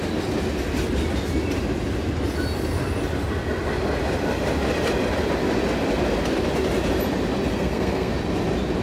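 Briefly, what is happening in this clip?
A CSX mixed freight train's cars (boxcars, tank cars and covered hoppers) rolling past at speed: a steady rumble and clatter of steel wheels on the rails.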